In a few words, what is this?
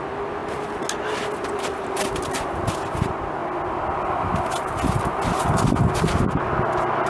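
footsteps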